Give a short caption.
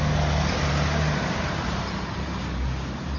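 A motor vehicle driving past on the street.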